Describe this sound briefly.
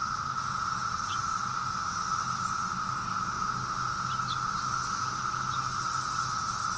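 A dense chorus of periodical cicadas: a steady, unbroken high-pitched drone that holds at one level throughout.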